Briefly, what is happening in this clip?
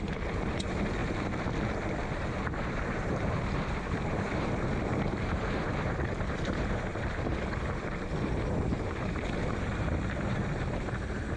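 Steady rushing noise of wind on the microphone, with a faint low hum underneath.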